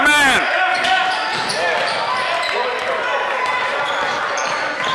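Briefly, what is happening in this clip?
Basketball game in a gym: a ball bouncing on the hardwood, sneakers squeaking, and spectators' voices, all echoing in a large hall.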